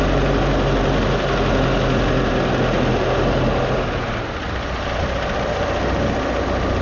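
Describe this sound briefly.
Car engine running while driving, with road noise.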